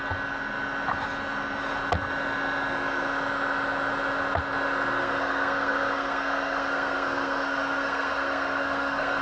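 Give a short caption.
Wagner electric heat gun blowing a steady stream of hot air, its fan motor whirring with a steady hum.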